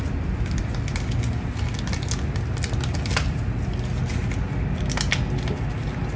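Dry fallen leaves crackling and rustling underfoot in scattered light clicks, over a steady low rumble.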